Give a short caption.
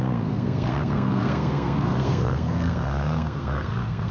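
Several youth racing ATV engines revving up and down in overlapping pitches as the quads pass close by, one after another.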